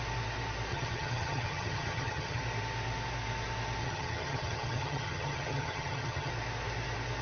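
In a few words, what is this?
machine hum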